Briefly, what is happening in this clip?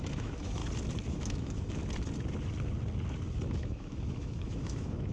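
Wind rushing over the microphone of a mountain bike descending dirt singletrack, mixed with tyre rumble on the trail and frequent short knocks and rattles from the bike over rough ground.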